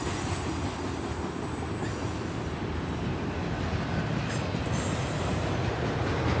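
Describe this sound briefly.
Multi-level autorack freight cars rolling past on the track: a steady rumble and clatter of steel wheels on rail.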